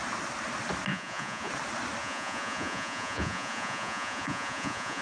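Shallow creek water running steadily, with sharp clacks of stones knocked together as rocks are set in a line in the water: one loud clack about a second in, two fainter ones later.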